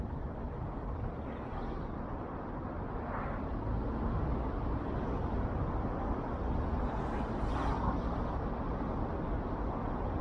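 Steady road and traffic noise from a car driving in city traffic: a constant rumble of tyres and engine, with a brief hiss about seven and a half seconds in.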